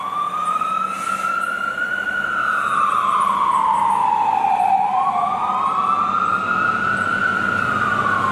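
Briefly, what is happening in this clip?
Fire engine siren on a 2007 Spartan Gladiator pumper running lights and sirens.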